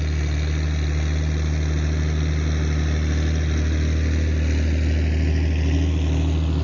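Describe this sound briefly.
Tractor engine running steadily while ploughing.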